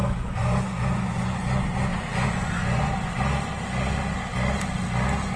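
JCB 3DX backhoe loader's diesel engine running steadily under load as its front loader bucket pushes and levels soil.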